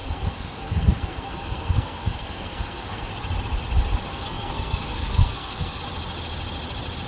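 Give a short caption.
Steady low outdoor rumble under a faint high hiss.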